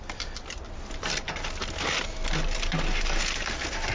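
Aluminium foil crinkling and crunching, with irregular sharp clicks and scrapes of metal tongs on the grill grate, as a foil-wrapped rack of ribs is lifted off the grill.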